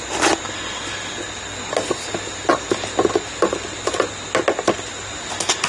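A hard resin 3D print being handled and turned by hand on a turntable: a short scrape, then a string of irregular light clicks and taps.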